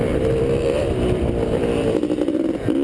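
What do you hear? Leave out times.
1985 Honda CR500's 491 cc two-stroke single-cylinder engine heard from on board under hard riding.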